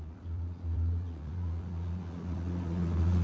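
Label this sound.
vehicle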